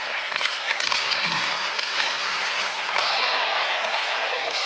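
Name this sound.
ice skates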